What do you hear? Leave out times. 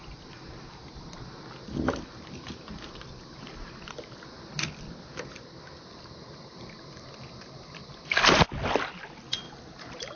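A hooked fish thrashing and splashing at the water's surface beside a kayak, over a steady lapping of water.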